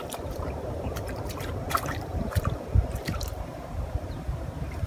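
A hooked tilapia splashing and thrashing at the water's surface as it is dragged through bankside weeds, with scattered sharp splashes and drips over a low rumble.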